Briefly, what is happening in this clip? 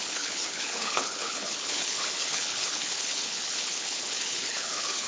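Hot oil sizzling in a non-stick pan as a tempering of chana dal, mustard seeds, cumin, ginger, green chilli and curry leaves fries, stirred with a wooden spatula that knocks lightly against the pan a couple of times.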